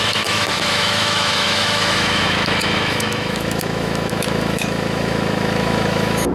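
Light clicks and taps of hands handling a portable solar panel and its cable, over a steady low hum. About six and a half seconds in, this cuts off suddenly and wind noise takes over.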